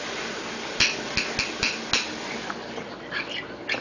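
A metal spoon clinking and scraping against a plate as a toddler feeds himself: a quick run of taps about a second in, scattered fainter taps after, and a sharper clink near the end.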